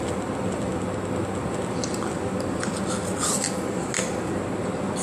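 Someone biting and chewing food close to the microphone, with a few short sharp clicks, the loudest about three and a half seconds in, over a steady low hum.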